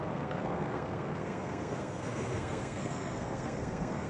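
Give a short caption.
Honda motorcycle running steadily at road speed, its engine drone mixed with heavy wind noise on the microphone of a phone carried on the moving bike.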